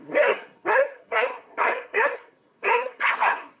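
Aspin dog barking about eight times in quick succession during rough play.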